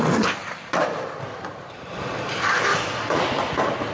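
Skateboard wheels rolling on concrete, with one sharp clack of the board about a second in, then more rolling with a few lighter knocks near the end.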